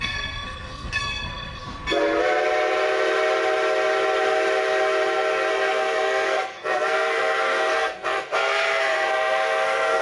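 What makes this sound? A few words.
steam locomotive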